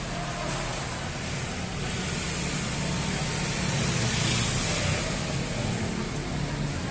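Steady traffic noise of scooters riding around a covered parking garage, with a low hum underneath. The noise swells through the middle as a scooter passes, then settles back.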